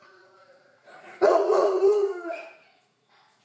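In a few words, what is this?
dog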